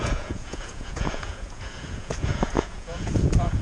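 Footsteps crunching and scuffing on dry leaf litter and rock while scrambling up a steep slope, in uneven, irregular steps.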